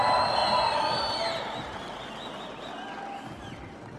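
Arena crowd noise of cheering and applause with several high whistles, fading away over a few seconds.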